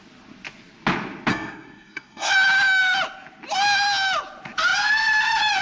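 Two sharp knocks about half a second in, then a high, yodelling Tarzan-style jungle yell in three long calls, the last one running on.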